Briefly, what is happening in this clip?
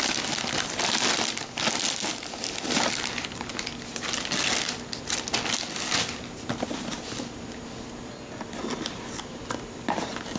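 Plastic courier mailer bag crinkling and rustling in irregular bursts as it is cut open with scissors and pulled apart by hand.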